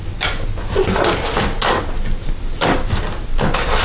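Tarot cards being drawn from the deck and laid down on a wooden table: about five faint, soft slaps and slides of card on card and wood.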